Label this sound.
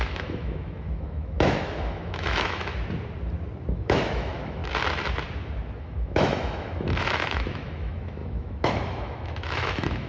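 fireworks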